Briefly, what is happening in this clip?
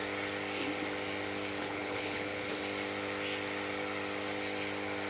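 Hot air rework gun blowing steadily, an even rush of air over a steady motor hum, as it heats and softens the plastic of an e-rickshaw charging socket so its pins can be pulled out.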